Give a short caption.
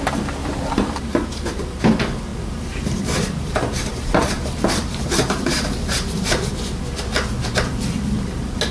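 Light clicks, knocks and rubbing as a gloved hand works a new oil filter element and its housing cap into place on a Peugeot 1.6 HDI diesel engine.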